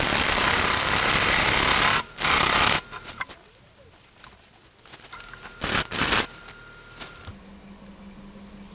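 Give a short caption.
Turning tool cutting into a spinning green-wood blank on a wood lathe.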